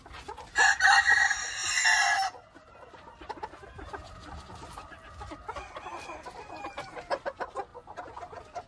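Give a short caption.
Ko Shamo chickens clucking on and off, with two loud crows.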